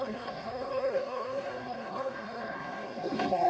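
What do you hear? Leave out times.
Hydraulic pump motor of a Still R60-25 electric forklift whining steadily as the triplex mast lifts.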